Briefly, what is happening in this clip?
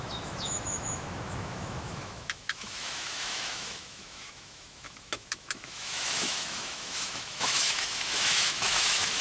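Sleeping bag and clothing rustling as someone moves about in the back of a car, broken by several sharp clicks and knocks.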